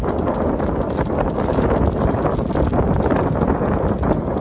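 Wind buffeting the microphone of a camera on a moving bicycle, with tyres rolling on asphalt and many small clicks and rattles from the ride.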